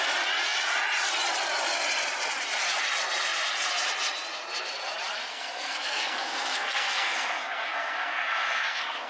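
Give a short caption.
JetCat P-20 micro jet turbine on a model glider, running as a loud, high-pitched jet rush.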